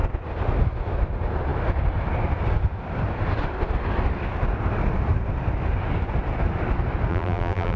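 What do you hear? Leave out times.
Airbus A330 jet engines running at taxi power close by, a steady rushing noise.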